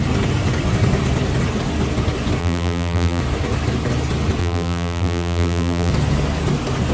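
Steady patter of falling water, even and unbroken, with a low hum underneath.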